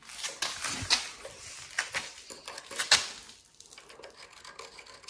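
Scattered light clicks and knocks of a metal swivel caster being handled and held up against a wooden 2x4 leg.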